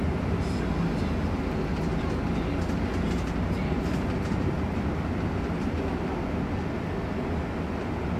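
Shuttle bus cabin noise while driving: a steady low engine drone and road rumble heard from inside the passenger cabin, with faint light rattles now and then.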